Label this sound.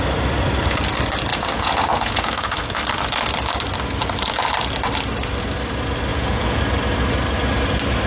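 car tyre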